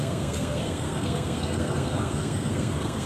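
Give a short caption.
Steady low outdoor background rumble.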